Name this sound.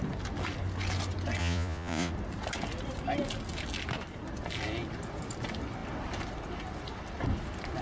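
car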